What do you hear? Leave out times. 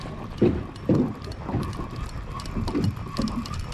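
Choppy lake water slapping irregularly against the side of a small wooden boat, over a faint steady whine.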